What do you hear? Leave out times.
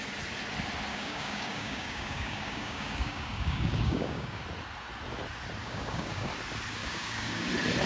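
Street traffic on a wet, slushy road: car tyres hissing through the water as vehicles pass.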